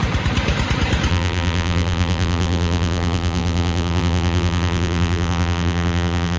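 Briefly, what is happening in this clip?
Single-cylinder diesel engine of a homemade three-wheeled công nông truck running under load as it drives, a rapid, even chugging.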